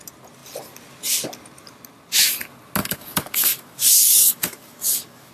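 Computer keyboard keystrokes while a file name is typed: a handful of sharp clicks about two and a half to three and a half seconds in, with a few short hissing sounds between them.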